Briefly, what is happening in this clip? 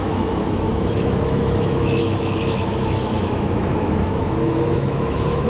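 Racing go-kart running at speed, its motor note rising and falling slowly.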